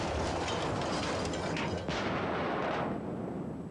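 Battle noise: shell blasts and gunfire, one loud dense rush that surges again suddenly about two seconds in and dies away near the end.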